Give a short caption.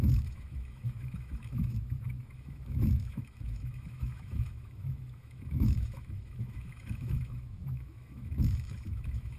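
Sliding-seat rowing boat being rowed steadily.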